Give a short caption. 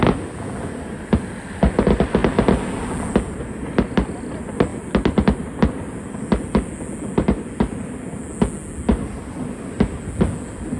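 Fireworks display.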